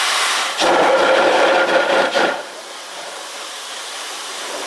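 Steam locomotive venting steam: a sudden loud hissing blast about a second in that lasts under two seconds, a softer steady hiss after it, and another blast starting at the very end.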